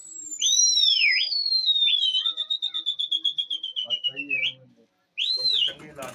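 A man's loud whistles calling the pigeons: a high falling whistle, an arching up-and-down whistle, then a long trilling whistle that slides slowly down in pitch. About five seconds in comes another short arching whistle, followed by a sharp click.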